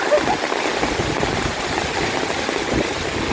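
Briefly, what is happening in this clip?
Heavy rain falling steadily on trees and a wet dirt track, with a few faint short pitched calls in the background.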